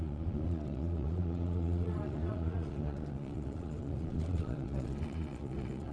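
Steady low rumble of a city bus's engine and tyres, heard from inside the moving bus, with faint voices in the background.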